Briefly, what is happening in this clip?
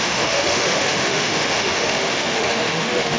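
Model steam locomotive pulling a long train of freight wagons along the layout's track: a steady running noise of wheels on rails and the locomotive's motor.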